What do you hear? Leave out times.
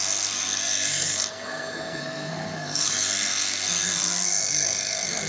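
Surface grinder running: the motor and abrasive wheel keep up a steady whine while the wheel grinds a metal workpiece with a high hiss.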